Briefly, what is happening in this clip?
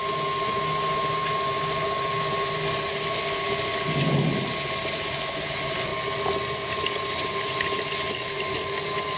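Electric heavy-duty stand mixer running steadily with a constant motor whine as its beater whips an ice cream base that liquid nitrogen is freezing.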